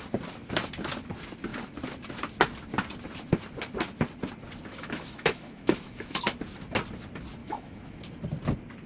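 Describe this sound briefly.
Irregular clicks, taps and knocks of someone moving about on a wet tiled kitchen floor: sandal footsteps and cleaning gear, a floor squeegee and cloth, being handled.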